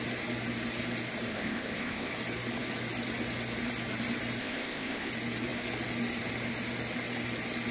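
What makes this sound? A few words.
water pump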